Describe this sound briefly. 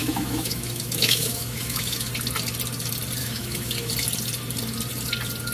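Kitchen faucet running steadily into a stainless steel sink as whole fish are rinsed by hand under the stream, with a few sharp knocks and splashes.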